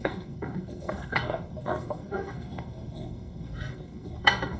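A knife scraping and cutting into the top of a husked young coconut: faint scratching strokes with a few sharper clicks, the loudest about four and a half seconds in.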